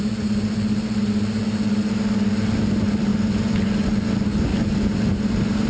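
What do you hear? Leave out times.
A tricopter's electric motors and propellers humming steadily in flight, picked up by its onboard camera, with wind rushing over the microphone.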